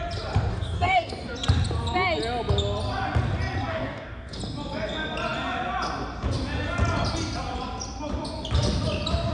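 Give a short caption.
Basketball game in a gym.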